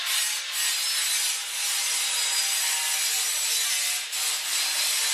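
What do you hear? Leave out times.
Angle grinder with a cut-off wheel cutting through sheet metal: a continuous loud grinding screech with a whining motor tone that wavers with the load.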